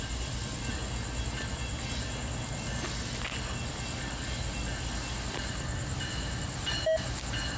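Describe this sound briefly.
Diesel-hauled freight train approaching: a low locomotive rumble grows steadily louder as it nears.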